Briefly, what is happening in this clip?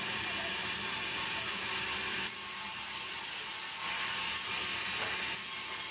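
Sawmill band saw running and cutting through a very hard berangan (chestnut) log, a steady machine noise with a constant tone.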